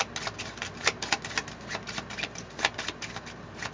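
Tarot cards being shuffled by hand: a run of quick, irregular card clicks and slaps.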